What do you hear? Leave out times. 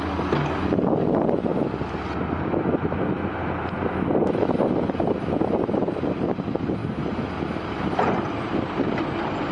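Heavy diesel engines of a Caterpillar 345C excavator and a John Deere crawler dozer running hard under load during a ditch recovery: a steady low drone with knocks and scrapes now and then.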